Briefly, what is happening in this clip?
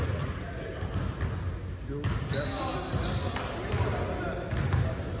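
A basketball bouncing on a hardwood gym floor, with players' voices echoing in a large gym.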